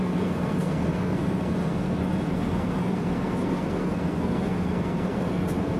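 Steady cabin noise of a jet airliner in flight: an even rush of engine and air noise with a low, steady hum underneath.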